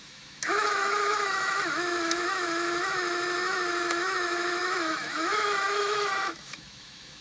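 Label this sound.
camera motor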